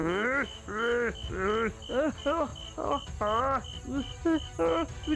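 Loud shouting voices in drawn-out, rising and falling cries, over a steady background of cricket chirps repeating about three times a second.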